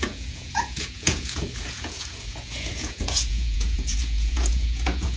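Three-week-old puppies giving small whimpers and squeaky yips, with scattered clicks and scuffles from their paws on the pads and the cardboard box. A low steady rumble comes in about three seconds in.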